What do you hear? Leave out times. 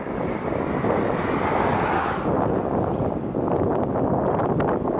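Wind buffeting the microphone.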